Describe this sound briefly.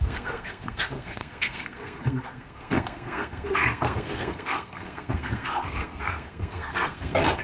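A Siberian Husky and a Shiba Inu puppy play-fighting on a bed: panting and scuffling on the bedding in irregular bursts.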